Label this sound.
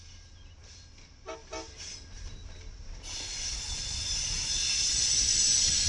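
passenger train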